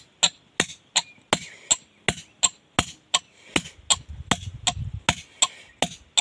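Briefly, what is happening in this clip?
Hand hammer striking a steel chisel on a stone slab.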